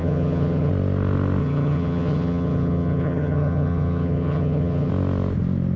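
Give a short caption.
Kawasaki Z125's small single-cylinder four-stroke engine running at a steady speed under way.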